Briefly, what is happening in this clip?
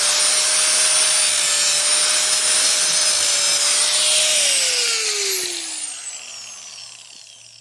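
Four-and-a-half-inch angle grinder running against a motorcycle frame, grinding open a crack at the kickstand mount before welding.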